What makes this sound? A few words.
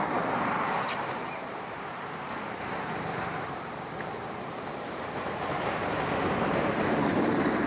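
road traffic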